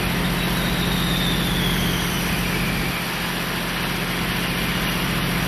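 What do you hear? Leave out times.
A procession of fire trucks and pickup-based brush trucks rolling slowly past, engines running with a steady low hum over road noise.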